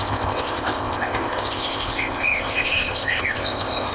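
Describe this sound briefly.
Wild small birds singing and chirping, many short calls scattered over a steady background hiss.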